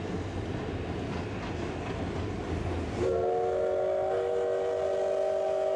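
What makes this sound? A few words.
steam whistle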